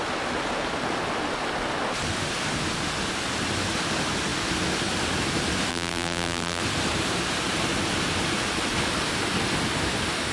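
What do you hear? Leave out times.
Waterfall pouring down a rock face and splashing into its pool.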